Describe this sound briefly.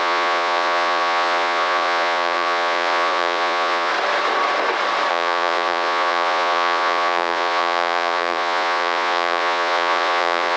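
Tobu Railway electric train running at speed, heard from inside the train: a steady rolling noise of wheels on track, with a faint steady tone over it.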